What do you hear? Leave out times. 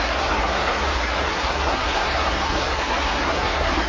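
Steady hiss with a low hum underneath, the background noise of an old film or tape soundtrack.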